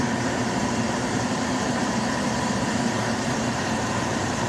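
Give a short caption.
Steady drone of boiler-room machinery running: the boilers' burner blowers and motors, with a constant hum under a broad roar.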